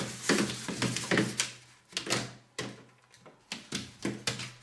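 Corrugated plastic ventilation hose being stretched and handled, its ribs crinkling and clicking in short, irregular rustles that thin out after about two seconds.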